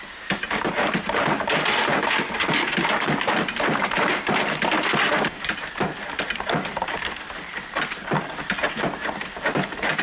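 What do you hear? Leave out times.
Hand water pump being worked by its handle.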